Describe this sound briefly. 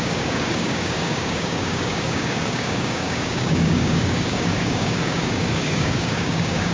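Torrential rain pouring down in a steady, dense hiss.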